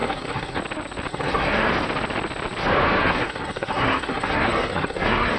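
Audio from a Runcam 2 action camera's built-in microphone on a flying multirotor drone: a loud, harsh rushing noise with a thin high whine, swelling and dipping unevenly, drowning out the motors and propellers. The owner has heard this fault on two units of the camera and asks whether it is a hardware or firmware problem.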